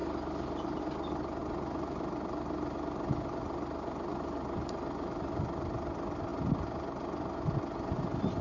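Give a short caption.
Fendt 724 Vario tractor's six-cylinder diesel engine running steadily under ploughing load, pulling a five-furrow reversible plough through the soil.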